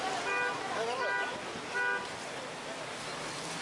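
A vehicle horn beeps three times in short, even toots, each under a quarter second, over voices and road traffic.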